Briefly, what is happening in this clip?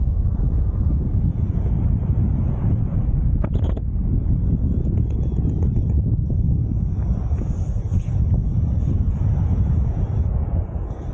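Airflow buffeting the microphone of a camera on a paraglider in flight.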